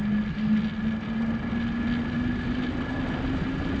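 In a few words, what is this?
bicycle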